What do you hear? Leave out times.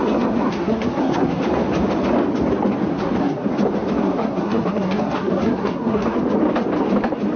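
Narrow-gauge steam train running steadily behind the 0-6-2 well tank locomotive "Graf Schwerin-Löwitz", heard from the carriage right behind its tender: a continuous rumble of the moving train with frequent wheel clicks on the rails.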